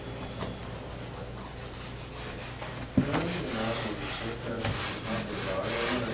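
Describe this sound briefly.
A cloth rubbed in repeated scratchy strokes over a painted wall, cleaning it, over a steady low room hum.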